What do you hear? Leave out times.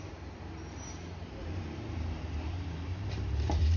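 Handling noise from twisting a thermal fuse's wire leads onto the lead wires of a fan motor coil.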